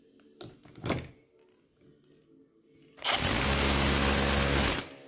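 Bosch GBH 180-LI cordless rotary hammer running for about two seconds with its bit pressed against a steel spanner on the workbench, testing the hammer action after a new piston compression ring. It has a steady high motor whine over the rapid blows. A couple of short knocks come about half a second in as the tool is handled.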